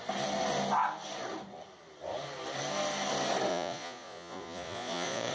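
Gas chainsaw revving up and dropping back repeatedly while cutting into a hot tub shell. The engine pitch rises and falls every second or two, easing off briefly near the start and again about one and a half seconds in.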